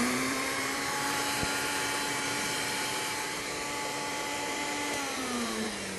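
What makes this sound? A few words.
blender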